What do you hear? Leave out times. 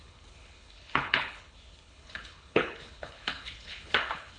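Kitchenware being handled on a counter.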